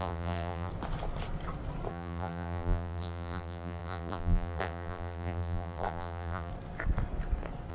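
Crunching of a slate bar being bitten and chewed close to the microphone: irregular sharp crackles, several a second.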